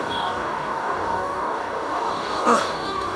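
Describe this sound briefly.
Busy city street traffic heard from a moving scooter, with vehicle horns honking now and then.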